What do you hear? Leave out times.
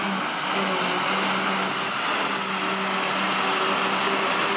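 Claas Jaguar 870 forage harvester running under load as its pickup lifts a grass swath, with a tractor engine running alongside. It makes a steady low drone over a dense machinery rush.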